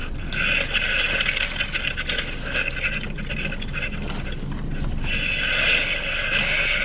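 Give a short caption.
Small metallic clinks and scrapes of a Hobie Cat 16's sail and mast hardware being handled as the sail is taken down.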